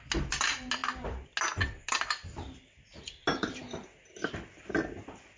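White spatula scraping and tapping a small bowl as diced boiled potatoes are tipped out into a glass bowl: a run of irregular clinks and scrapes.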